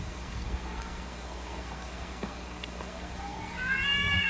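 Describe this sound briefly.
Two cats in a face-to-face standoff yowling.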